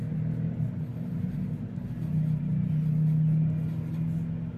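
Graphite pencil sketching on paper, a faint scratching of strokes, over a steady low hum.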